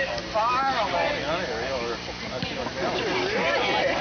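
Indistinct voices of soccer players calling out across the field, with a single sharp knock a little past halfway.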